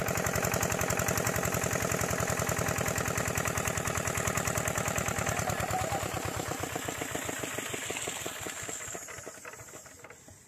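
Kirloskar single-cylinder diesel engine driving a water pump, running with a fast, even firing beat. About five and a half seconds in it begins to slow: the beats spread apart and fade as it runs down to a stop near the end.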